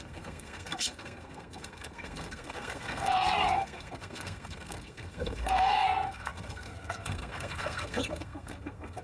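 Two loud bird calls, each about half a second long, about two and a half seconds apart, over faint chirping and rustling from a flock of budgerigars feeding. There is a single sharp click about a second in.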